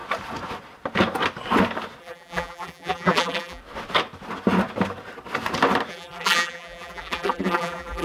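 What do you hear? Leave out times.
Plastic lid being pried off a 5-gallon plastic bucket by gloved hands: a run of irregular sharp snaps and cracks as the lid's tabs give way.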